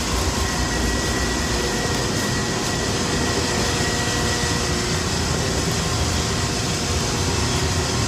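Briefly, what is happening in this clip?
Steady hum and rush of ventilation machinery running, with a few faint steady whines over it.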